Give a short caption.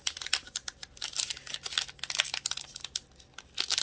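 Hockey trading cards being flipped and slid across one another in the hands.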